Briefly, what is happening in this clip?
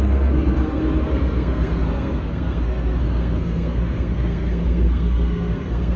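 Wash-bay pressure washer's motor and pump running with a steady low hum.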